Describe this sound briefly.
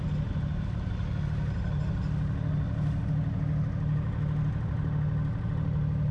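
The 6.2-litre six-cylinder diesel engine of a 1970 Ford County 1004 Super Six 4WD tractor idling steadily, heard close up.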